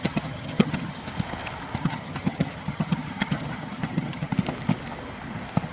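Holsteiner mare's hooves thudding on sand footing at a canter: a quick, uneven run of dull thumps falling in groups.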